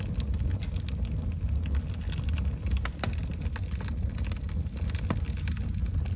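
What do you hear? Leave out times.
Wood fire with a cardboard cereal box burning in a fireplace: crackling with frequent sharp pops over a steady low rumble.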